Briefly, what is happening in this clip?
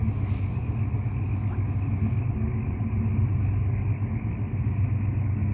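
Diesel locomotive of a freight train running with a steady low rumble, its headlight facing down the track.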